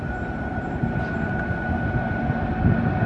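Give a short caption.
Freight train with two electric locomotives approaching and running past on the rails, a steady whine over a rumble of wheels that grows steadily louder, ending in the rolling rumble of the open freight wagons going by.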